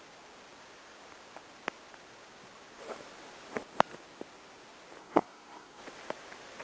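Steady hiss of outdoor noise with a scattering of short, sharp clicks and knocks, the two loudest about three and a half and five seconds in.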